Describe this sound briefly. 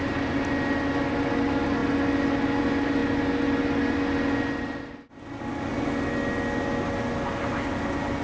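Steady machinery hum with several held tones from a large Ro-Ro passenger ferry lying alongside.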